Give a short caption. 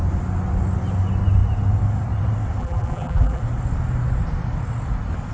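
Outdoor ambience: a steady low hum, with a few faint short high chirps.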